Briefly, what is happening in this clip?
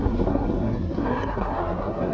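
Onboard sound of a motorcycle riding along: wind rushing over the microphone with engine and road noise.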